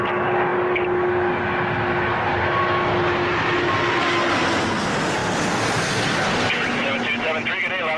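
Four-engine Airbus A340-600 airliner's Rolls-Royce Trent 500 engines passing low overhead on final approach, the jet noise swelling to its loudest and hissiest about four and a half to five and a half seconds in. It cuts off abruptly near the end to a more distant engine sound with radio talk.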